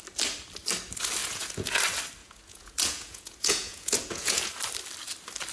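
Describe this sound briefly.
Floam slime with tiny foam beads being squeezed, stretched and poked by hand, giving clusters of sharp crackles and pops from the beads and trapped air pockets. Two quieter spells break up the crackling.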